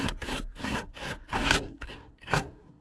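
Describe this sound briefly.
Cordless impact wrench run in short bursts on the rear shock's top-mount nuts, with the socket clattering and scraping against the nut and mount between bursts.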